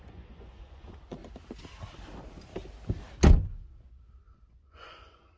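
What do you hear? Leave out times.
Low wind rumble on the microphone that cuts off.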